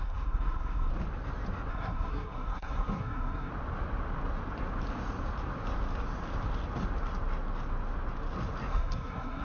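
Car driving, heard from inside the cabin: a steady low rumble of engine and road noise. A voice sounds briefly near the end.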